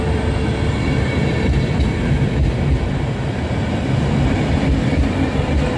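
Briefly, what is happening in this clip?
PKP Intercity passenger coaches rolling past, their wheels clacking over rail joints in irregular knocks, often in close pairs, over a steady rumble.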